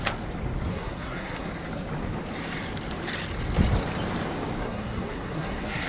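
Wind buffeting the microphone over choppy open water, with water lapping around the boat. A dull thump about four seconds in is the loudest sound.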